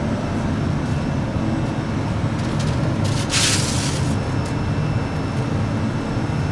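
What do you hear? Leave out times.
Steady low roar of a glassblowing studio's gas-fired glory hole.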